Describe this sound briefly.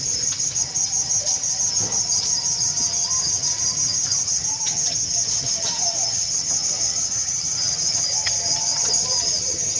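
A chorus of night insects: a steady, high, fast-pulsing trill.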